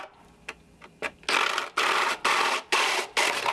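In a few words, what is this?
drill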